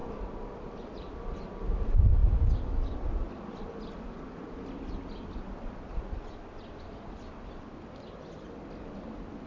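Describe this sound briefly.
Jet noise from a pair of AV-8B Harriers' Rolls-Royce Pegasus turbofans on approach.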